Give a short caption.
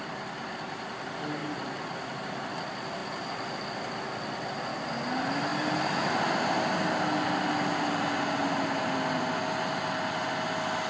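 Massey Ferguson 7624 tractor's six-cylinder diesel engine running under load as it pulls a Penta silage dump wagon.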